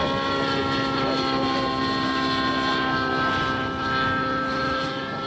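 Radio-controlled model helicopter with a glow-fuel engine flying aerobatics: a steady, high, many-toned whine of engine and rotors, easing off slightly near the end.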